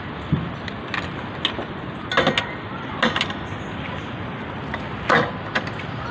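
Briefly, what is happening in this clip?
A metal cup and metal tongs clinking and knocking against a stainless steel cooking pot. The sharp clicks come scattered and irregular.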